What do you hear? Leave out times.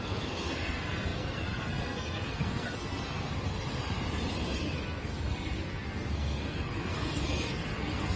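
Freight train's intermodal well cars rolling past on the rails: a steady rumble of wheels on track.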